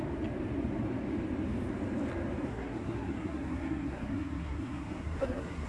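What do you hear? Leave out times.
Honeybee colony in an opened hive buzzing, a steady wavering hum of many bees.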